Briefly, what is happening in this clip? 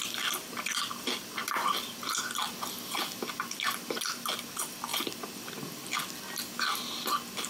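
A person chewing candy close to the microphone.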